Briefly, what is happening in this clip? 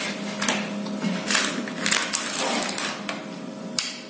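Close-up eating sounds from biting and chewing a chewy milk ice cream bar: irregular wet smacks and clicks of the mouth.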